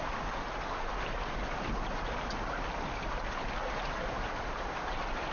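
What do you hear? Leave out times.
Water rushing and splashing steadily along the hull of a small junk-rigged sailing boat under way.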